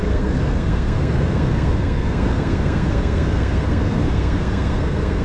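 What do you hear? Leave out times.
Mercedes S65 AMG's twin-turbo V12 pulling at high speed under steady wind and road noise.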